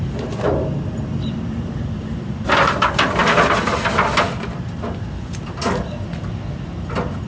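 A disposable aluminium foil water tray crinkling and scraping for about two seconds as it is slid onto the kamado's metal grill grate, with a few light clinks from the steel grill racks before and after.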